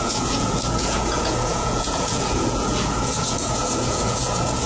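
Chinese ink brush dabbing and stroking on paper as it lays ink into tree foliage, making soft, irregular little taps and brushing rustles over a steady background hum.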